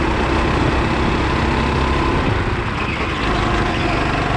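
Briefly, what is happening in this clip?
Go-kart engine running at high revs, heard from on board, the pitch rising and falling as the driver lifts off and accelerates.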